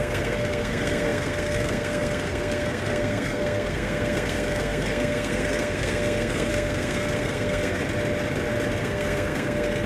Gyé-sur-Seine, France - Vineyard
If you think vineyard is pastoral, it's only on the photos. This is the real soundscape of this kind of landscape : enormous air-conditioning systems and big noise everywhere. Here, it's a walk near a shed.
1 August